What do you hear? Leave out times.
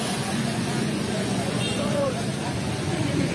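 A motor vehicle engine running steadily at idle, a constant low hum.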